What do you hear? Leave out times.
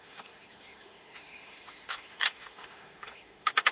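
Light, scattered clicks and knocks of wood chips and carving tools being handled.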